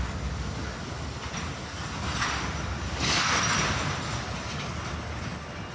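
Freight train's covered hopper cars rolling slowly past, a steady low rumble of wheels on rail. About halfway through comes a brief, louder, high hiss-like noise from the running gear.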